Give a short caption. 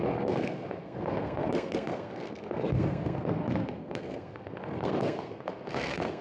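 Aerial fireworks bursting: a steady run of irregular bangs and crackles.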